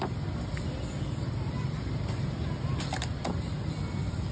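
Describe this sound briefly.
Steady low rumble of road traffic.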